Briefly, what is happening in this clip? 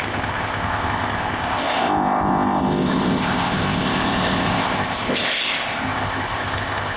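Scania R480 truck's straight-six diesel engine running as the rig moves off slowly, pulling up in several swells.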